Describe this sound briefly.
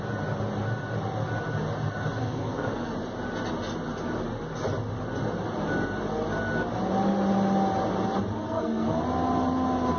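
New Holland RG140B motor grader's engine running as the machine moves, heard from inside the cab.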